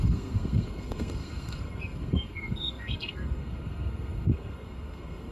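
Small birds chirping in short calls, a cluster at the start and more about two and a half seconds in, over a low steady rumble of wind on the microphone with a few soft thumps.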